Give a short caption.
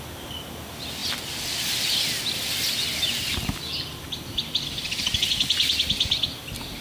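Outdoor night ambience of high chirping that runs into a fast trill.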